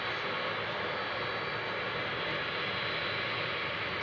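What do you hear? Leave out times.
Boeing 747-400 freighter's four jet engines running at taxi power: a steady rumble with a high, constant whine.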